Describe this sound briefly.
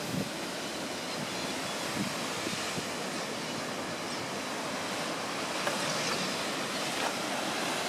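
Sea surf breaking and washing around coastal limestone rocks, a steady rushing noise that swells a few times. Wind buffets the microphone now and then with short low thumps.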